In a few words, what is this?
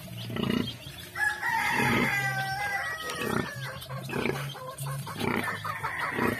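pig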